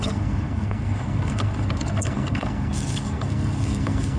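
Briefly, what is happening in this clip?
Metal detector's low humming tone as the search coil is swept over a dug hole, checking it for more targets, with a few sharp clicks from handling.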